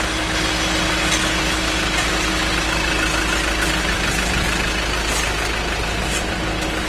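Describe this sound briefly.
Diesel engine of an Iveco Daily truck idling steadily, a constant low drone.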